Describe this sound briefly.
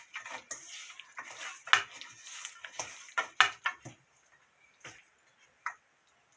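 A bare hand tossing and mixing seasoned sseumbagwi (bitter lettuce) roots in a stainless steel bowl.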